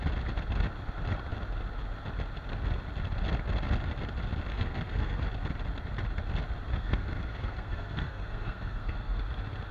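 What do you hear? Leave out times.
Honda NC750X's parallel-twin engine running at road speed, picked up by a camera mounted on the bike, mixed with a steady rushing noise.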